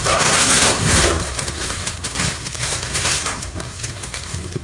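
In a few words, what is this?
play tunnel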